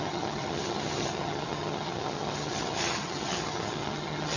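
A steady mechanical hum at one constant pitch, like a machine running, with a few short hisses over it.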